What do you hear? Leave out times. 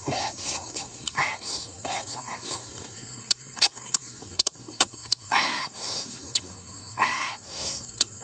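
A person eating cooked eel with his fingers: repeated short, irregular mouth smacks and chewing sounds. A steady high drone of insects runs underneath.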